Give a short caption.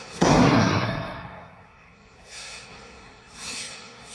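A judoka landing on the mat in a breakfall after being thrown.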